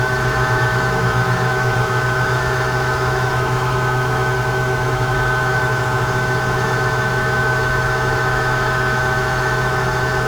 Poznan, underground parking lot - garage ambience
sound ambience in the underground parking lot in apartment building. a power box resonates the whole area. water flowing sewage pipes, hum form ventilation ducts. at the end of the recording there is a noticeable crack. it's crack of cartilages in my ankle when i moved my foot :)
Poznań, Poland, 12 August 2012, 14:23